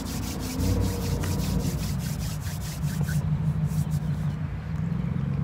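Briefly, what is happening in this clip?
A mouthful of croissant turkey sandwich with crispy fried jalapeños being chewed close to the microphone.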